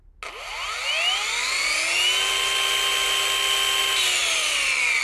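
Boda brushless twin-blade wall chaser running with no load: its whine starts about half a second in and rises slowly for about two seconds as the soft starter brings the motor up to speed, holds steady, then falls away as the motor winds down near the end.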